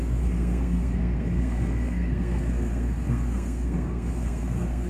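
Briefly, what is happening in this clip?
Steady low rumble of a commuter train's railcar running, heard from inside the passenger cabin as it passes along a station platform.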